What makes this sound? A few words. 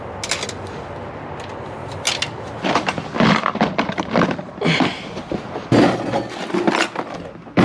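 knocks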